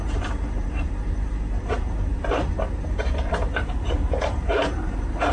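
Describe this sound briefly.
Small clicks and knocks of a screwdriver and plastic parts as a chainsaw's top cover is worked loose and lifted off, over a low steady hum.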